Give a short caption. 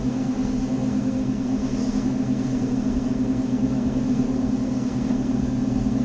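A steady low hum with a few fixed pitches in it, unchanging throughout.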